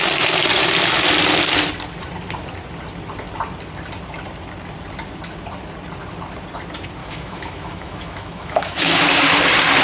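Water poured onto dry ice in a foam cooler, splashing and bubbling as it fogs. The pour stops about one and a half seconds in, leaving only a faint bubbling, then starts again with a small knock about eight and a half seconds in.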